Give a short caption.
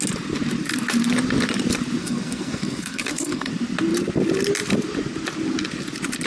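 Wooden sticks being snipped with long-handled cutters and handled on a workbench.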